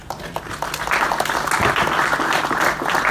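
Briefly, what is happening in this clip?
Audience applause in a meeting room.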